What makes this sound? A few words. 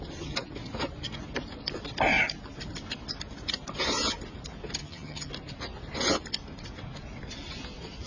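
slurping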